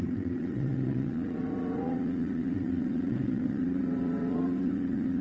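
Small dump truck's engine running loud and steady at raised revs, its pitch rising slightly at the start, while the hydraulic hoist tips the loaded bed to dump soil.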